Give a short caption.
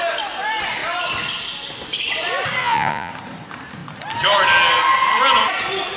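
Basketball game sounds in an echoing gym: a ball bouncing on the court, short high squeaks and indistinct voices.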